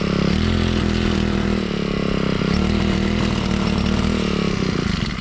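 Small engine of a motorized crop sprayer running at high speed, its note dipping briefly a few times, then cutting off near the end.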